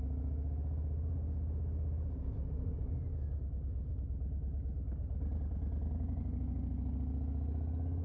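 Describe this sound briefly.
Harley-Davidson Low Rider ST's Milwaukee-Eight 117 V-twin engine running as the bike is ridden at low speed, heard from the rider's seat. It holds a steady low note for most of the time.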